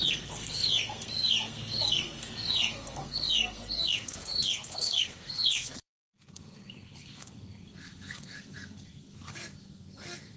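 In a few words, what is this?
chick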